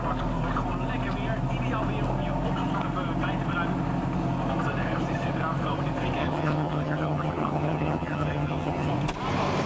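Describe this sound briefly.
Self-propelled forage harvester chopping maize and blowing the chopped crop into a trailer, together with tractor engines, as one steady heavy machine drone.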